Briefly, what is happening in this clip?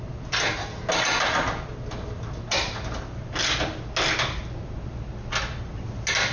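Hand tools tightening bolts on a 3D-printed fuel filter mount.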